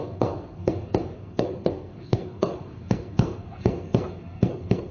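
Rapid, regular clicking, about four sharp clicks a second, steady throughout.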